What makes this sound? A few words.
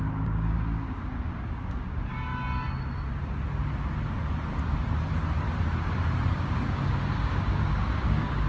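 outdoor ambience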